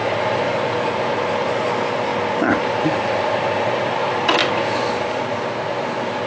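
Steady hum of a running electric fan, with one short sharp click about four and a half seconds in.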